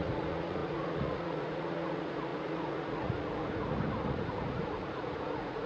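Distant emergency-vehicle siren, faint, sweeping up and down repeatedly over a steady background hum.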